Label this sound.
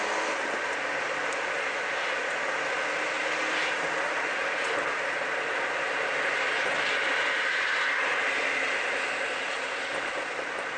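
car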